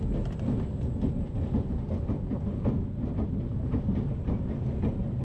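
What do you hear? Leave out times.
SBF VISA spinning coaster car running along its steel track as it climbs towards the first drop, a steady low rumble heard from on board.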